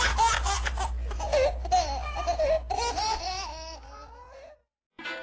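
A young man laughing hard and loudly in rapid, pulsing bursts that die away toward the end, followed by a moment of silence.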